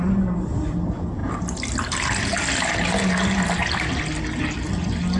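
Water poured from a glass carafe into a plastic measuring jug, splashing as the jug fills, starting about one and a half seconds in.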